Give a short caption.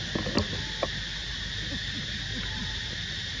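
Insects droning steadily in the forest in two high bands, with a few short sharp clicks.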